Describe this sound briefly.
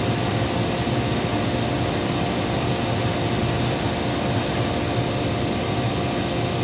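Okuma Multus U4000 multitasking CNC lathe running, a steady machine hum with several held tones as its milling head moves into position.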